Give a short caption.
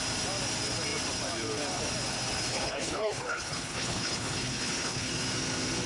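Floatplane's propeller engine running steadily on the water, heard from inside the cabin, with indistinct voices under it now and then.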